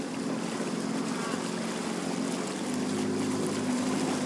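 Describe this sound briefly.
A boat's motor running steadily at low speed, a constant even drone, with water noise around it.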